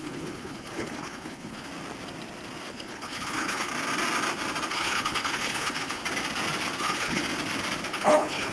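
A train of old railway wagons rolling slowly past on the track, wheels on the rails giving a steady rumble that grows louder about three seconds in. About eight seconds in comes a brief loud tone.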